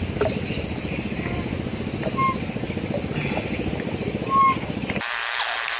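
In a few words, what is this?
bird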